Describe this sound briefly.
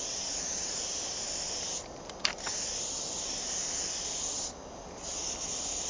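Aerosol spray paint can hissing as a freight car is painted.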